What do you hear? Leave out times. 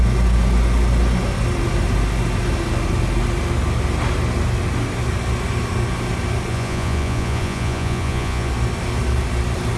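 Steady electric-motor hum from a powered-up RAS CNC folding machine.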